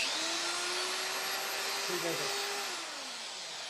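Handheld 4-inch electric marble cutter (1250 W, flat body) switched on and run free in the air with no load: it spins up at once to a steady high whine, then is switched off about three seconds in and winds down.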